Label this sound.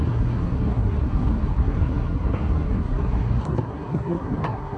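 car door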